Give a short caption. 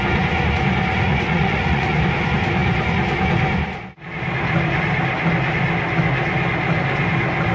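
Case 2470 tractor's six-cylinder diesel engine cranked over on the electric starter with the fuel shut off, so it turns steadily without firing. This is the no-fuel crank after an oil change.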